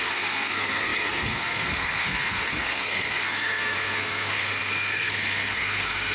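Electric arc welding on steel: a steady, even hiss from the arc with a faint low hum beneath, starting abruptly.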